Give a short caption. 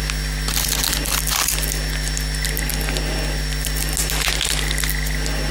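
Wrapper of a chocolate wafer bar crinkling and rustling as the bar is handled and pulled apart by hand.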